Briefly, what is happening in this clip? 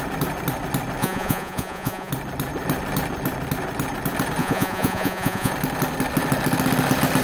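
Homemade 10cc overhead-valve single-cylinder four-stroke engine running on its first run, each firing stroke distinct in the first part.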